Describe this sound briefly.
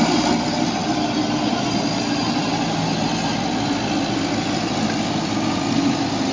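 JCB 3DX backhoe loader's diesel engine running as the machine moves about.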